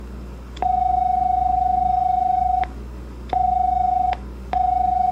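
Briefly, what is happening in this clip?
Bellcore distinctive-ringing ringtones previewed on a Grandstream GXV3240 IP video phone: one steady ringing tone played in different cadences. First two short rings and a long one.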